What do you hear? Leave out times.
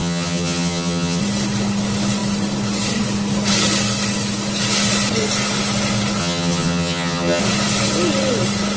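Wooden spoon stirring a simmering tomato sauce in an aluminium pot on a gas burner, the sauce sizzling.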